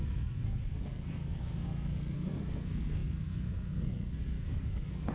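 Motorcycle engine running steadily while riding at speed, with heavy wind noise on the microphone.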